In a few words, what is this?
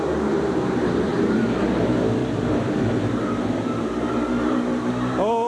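speedway motorcycle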